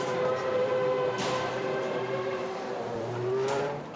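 Formula One car's 2.4-litre V8 engine running in the garage at a steady high idle, its pitch rising briefly near the end.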